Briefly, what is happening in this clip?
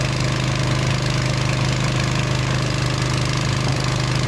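Small engine of a floating gold dredge running steadily at a constant speed, driving the dredge's water pump.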